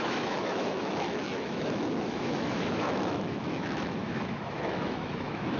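Mitsubishi F-2 fighter's single F110 turbofan in afterburner, a loud, steady jet noise as the jet climbs away; its highest hiss thins out over the last couple of seconds.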